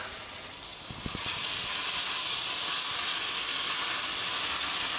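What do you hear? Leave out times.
Grated onion sizzling as it fries in hot ghee in a stainless steel pan while it is stirred.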